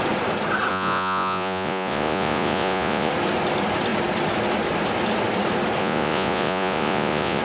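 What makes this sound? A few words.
milling machine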